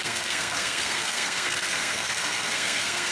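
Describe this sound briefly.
Steady rushing hiss of water in a bathtub, even and unbroken.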